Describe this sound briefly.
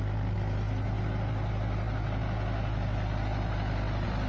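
Mahindra Yuvo 574 DI 4x4 tractor's diesel engine running steadily under load as it pulls a cultivator through deep paddy-field mud.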